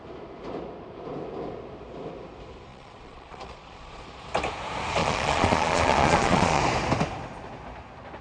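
Railway inspection train approaching and passing close by, its wheels clacking rapidly over rail joints. The sound builds up, is loudest about five seconds in and drops away after about seven seconds.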